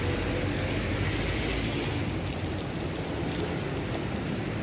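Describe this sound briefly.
Steady wind rush over the microphone of a moving bicycle, mixed with the constant noise of motor traffic on a city road.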